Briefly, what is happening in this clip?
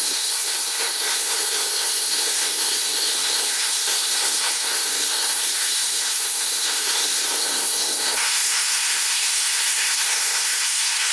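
Abrasive blasting in a sandblast cabinet: a hand-held nozzle fires grit at a rusty steel axe, making a loud, steady hiss.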